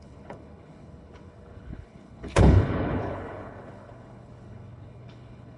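A door of a 2009 Hyundai Tucson slammed shut once, about two and a half seconds in, with an echo that dies away over about a second and a half.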